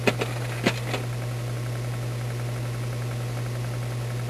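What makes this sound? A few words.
slide projector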